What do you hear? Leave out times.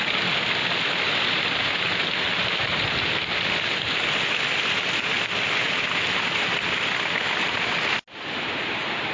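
Steady rushing of a large waterfall pouring down a rock face onto boulders, in full flow after heavy rain.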